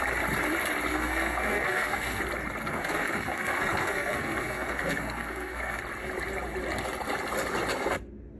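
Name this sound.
fish splashing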